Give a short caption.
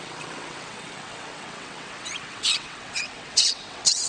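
Steady outdoor noise.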